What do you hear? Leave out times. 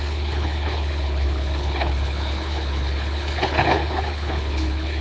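Crawler excavator's diesel engine running steadily with a deep hum as it clears brush and trees. Several sharp cracks and knocks break through now and then.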